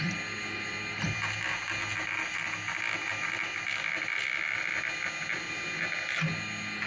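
Desktop CNC router running, its motors making a mechanical buzzing chatter with many short clicks from about a second in until near the end, loudest in the middle.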